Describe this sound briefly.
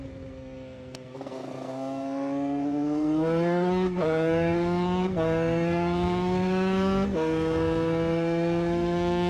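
A 2018 TM SMR 125 two-stroke supermoto with an HGS aftermarket exhaust, accelerating hard through the gears.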